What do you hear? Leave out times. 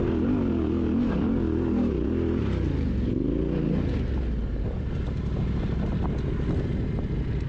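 Off-road motorcycle engine running close by and revved up and down repeatedly in first gear, the pitch swelling and dropping several times, as a bike stuck on a steep loose climb is powered and worked free.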